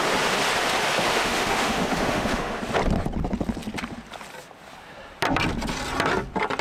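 Wind rushing on the microphone, then a few sharp knocks and crackles as a canoeist steps out onto dry brush and sets the canoe paddle down by the bow.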